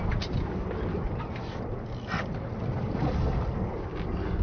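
Wind buffeting the microphone over water lapping at a fishing boat's hull, with scattered small knocks and a brief high hiss about one and a half seconds in.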